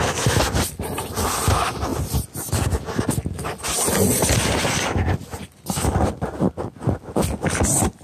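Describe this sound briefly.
Rustling and scraping handling noise of a phone camera being picked up, moved and set down on a desk.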